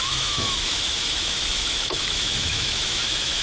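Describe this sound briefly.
Steady, high-pitched drone of insects in the forest.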